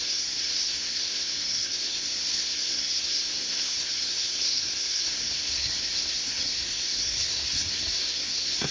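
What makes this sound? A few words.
hiss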